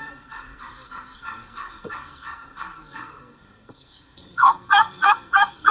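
Domestic turkey calling in a series of six loud, sharp notes, about three a second, after a fainter run of similar rhythmic calls in the first half.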